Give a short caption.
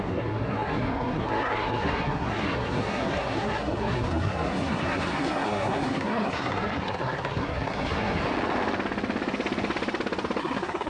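Westland Wessex helicopter's rotors and turbine engines.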